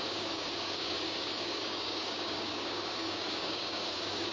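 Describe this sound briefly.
Wieland FS-216 industrial wet-dry vacuum cleaner running steadily, its hose nozzle sucking metal chips and coolant off a machine tool's work area, with a constant low hum under the suction rush.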